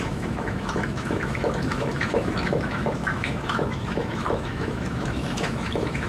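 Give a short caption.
Five-week-old Dogo Argentino puppies lapping and slurping together at a dish: a busy, irregular patter of small wet clicks.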